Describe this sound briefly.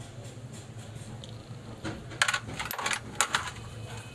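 Small steel hydraulic pump parts (pistons and springs) clinking against each other and the metal tray as they are handled.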